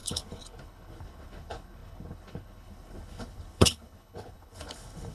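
Small clinks and knocks of tools and small metal objects being handled and moved about on a cluttered workshop shelf, with one sharp clack about three and a half seconds in, the loudest sound.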